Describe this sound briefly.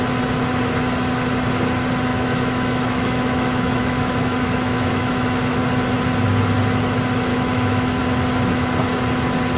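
Steady mechanical hum of a parked 2012–2019 Toyota Yaris hatchback standing with its windshield wipers switched on.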